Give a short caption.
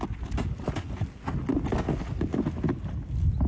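Hoofbeats of a ridden horse cantering over grass and a gravel and sand surface: a run of irregular thuds and crunches.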